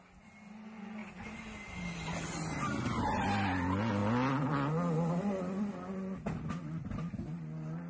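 Rally car running flat out through a corner, its engine note rising and falling quickly through gear changes and throttle lifts. It grows loud and is loudest about three and a half to four and a half seconds in as the car passes, then eases off as it drives away.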